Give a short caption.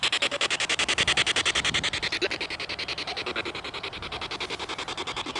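SB7 spirit box in reverse sweep, scanning through radio stations, played through a Goal Zero portable speaker: a steady, loud hiss of static chopped into rapid, even pulses.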